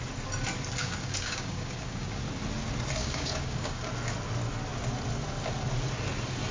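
Soy-sauce and brown-sugar sauce bubbling and sizzling in a frying pan as pieces of fried tofu skin soak in it, with a few sharp clicks of a utensil against the pan.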